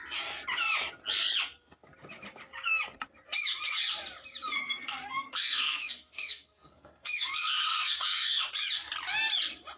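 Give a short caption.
Rose-ringed parakeets squawking: loud bursts of harsh, rapidly repeated calls from several birds at once, with brief pauses between the bursts.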